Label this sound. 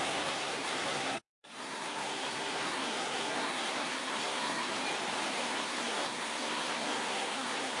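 noise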